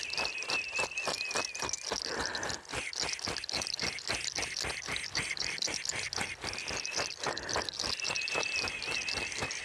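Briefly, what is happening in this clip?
Leafy bundle of fresh herbs brushed and shaken over a person's head and shoulders, the leaves rustling and crackling in a dense, irregular patter.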